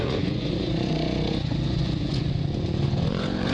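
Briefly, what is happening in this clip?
Suzuki RM-Z450's single-cylinder four-stroke motocross engine under hard riding, revving up and dropping back again and again as it accelerates and changes gear, heard from the rider's helmet camera.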